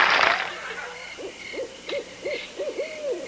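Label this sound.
owl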